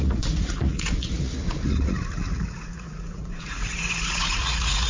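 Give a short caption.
Steady low hum of a boat's electric trolling motor.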